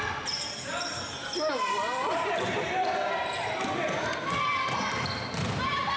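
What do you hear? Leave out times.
Basketball game on a gym floor.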